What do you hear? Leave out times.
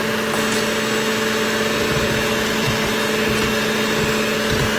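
Electric hand mixer running steadily at a constant pitch, its beaters whisking an egg-and-milk mixture in a stainless steel bowl. A few short clicks sound over the hum.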